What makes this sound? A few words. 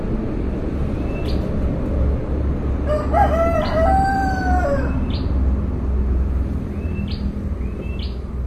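rooster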